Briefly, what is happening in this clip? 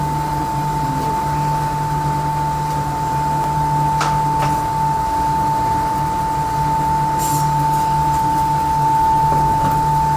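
Electric blower fan running steadily: a constant high whine over a low hum and rumble, with a few light clicks and knocks.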